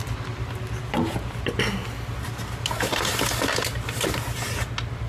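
Close-miked eating sounds of a chicken wrap being chewed and handled: a few sharp clicks about a second in, then a denser run of quick crackly clicks from about three seconds in, over a steady low hum.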